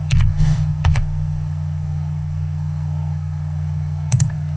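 Computer keyboard and mouse clicks: a click, another about a second in, and a quick double click near the end, over a steady low electrical hum.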